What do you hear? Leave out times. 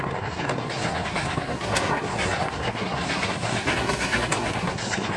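Narrow-gauge steam train heard from an open coach window while under way: a steady rumble and many short clicks from the wheels on the rails, with the coal-fired locomotive working ahead.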